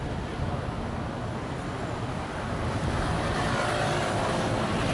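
City street traffic with wind rumbling on the microphone, growing louder in the second half as vehicles pass close.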